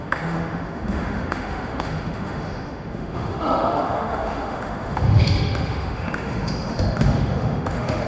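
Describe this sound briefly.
Table tennis balls clicking off bats and tables in rallies.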